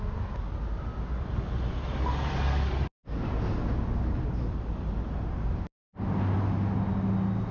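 Road traffic noise: vehicles passing and engines running, with low steady engine tones in the last few seconds. The sound drops out completely twice, very briefly, about three and six seconds in.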